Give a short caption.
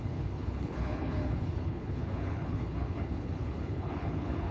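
Train running through a station, heard from inside a carriage: a steady low rumble.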